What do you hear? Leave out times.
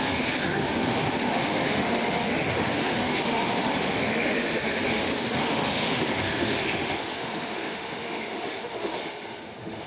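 Indian Railways express train at top speed: the locomotive sounds two long horn blasts.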